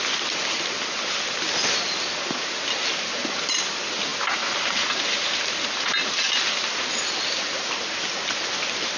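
Steady rush of a flowing stream, with a few sharp knocks and clicks close by, around three and a half seconds in and again around five and a half seconds in, as a tool and cut palm fronds are handled.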